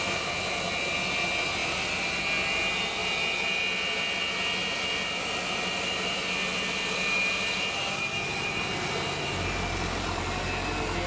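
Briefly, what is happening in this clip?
Massey Ferguson 165 tractor engine running steadily while driving, with a steady high whine like the fan of the pneumatic seed drill it pulls.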